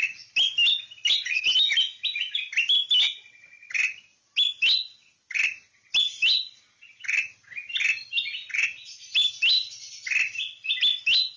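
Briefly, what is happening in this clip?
Several kutilang emas (ruby-throated bulbuls) calling noisily.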